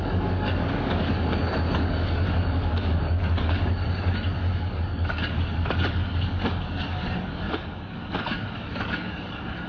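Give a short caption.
Diesel-hauled passenger train passing.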